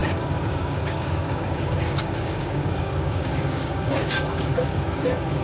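Chopsticks clicking against a stainless steel frying pan while stir-frying, then a glass lid being set on the pan, with scattered clinks and knocks; the loudest is a sharp knock near the end. A steady low hum runs underneath.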